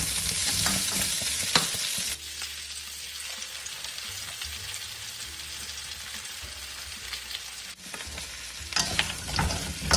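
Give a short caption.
Pork bones searing in a hot wok, a steady sizzle with wooden spatulas scraping and knocking against the pan as the meat is turned.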